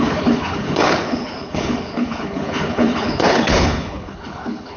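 Fireworks going off: sharp bangs about a second in, a louder, deeper bang about three and a half seconds in as a firework launches from the street in a spray of sparks, and another bang at the very end.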